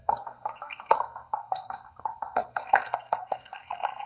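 Beer glugging out of an opened tall can into a glass: a quick run of irregular gurgles, the pitch climbing a little about three seconds in as the glass fills.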